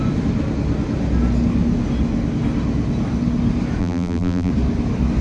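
Steady low background rumble with a faint constant hum, no distinct knocks or clinks.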